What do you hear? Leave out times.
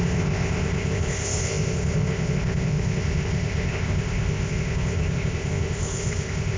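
Steady low engine rumble with a constant hum, from a moored ferry's engine running at the pier.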